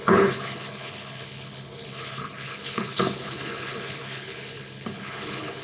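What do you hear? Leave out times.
Hand mixing and kneading maida flour with water in a stainless steel bowl.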